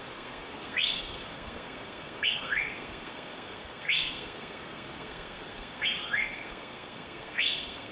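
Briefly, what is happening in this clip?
A bird calling a regular, unhurried phrase: one sharply rising whistled note.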